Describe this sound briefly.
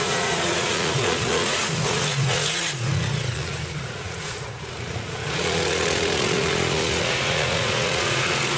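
ATV engine revving up and easing off over and over as the quad pushes through deep mud.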